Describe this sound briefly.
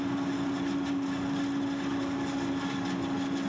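John Deere self-propelled forage harvester running under load as it chops standing maize for silage, a loud steady drone with a strong held hum, together with the engine of the tractor pulling the silage trailer alongside.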